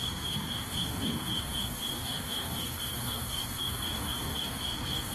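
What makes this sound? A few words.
cricket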